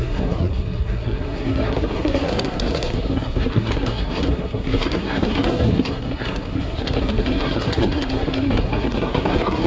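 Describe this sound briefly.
Rockrider AM100 hardtail mountain bike ridden along a dirt singletrack: wind buffeting the microphone over the rumble of tyres on the trail, with a steady stream of rattles and knocks as the bike bounces over the bumps.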